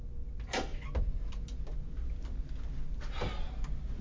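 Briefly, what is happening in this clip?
Door being handled.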